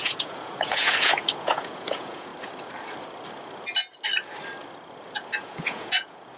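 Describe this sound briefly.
Small metal camp pot and gear being handled and set down: scattered clinks and knocks with bursts of rustling between them.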